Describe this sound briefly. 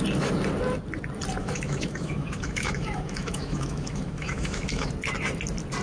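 A piglet and a baby monkey eating fried noodles: irregular wet chewing and smacking clicks.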